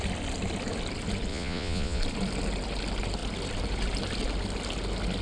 diekirch, antoniusstroos, fountain
Another fountain with a group of donkey figures. Here some parts of the metal figures like legs or ears can be moved.
international village scapes - topographic field recordings and social ambiences
Diekirch, Luxembourg, August 2011